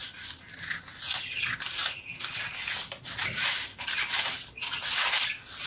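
Large dressmaking scissors cutting through several layers of folded pattern paper: a run of crisp snips with paper rustle, loudest near the end.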